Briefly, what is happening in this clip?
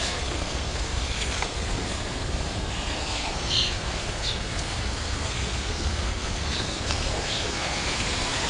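Steady outdoor ambience: an even hiss like rain or rushing water, with short bird chirps scattered through it.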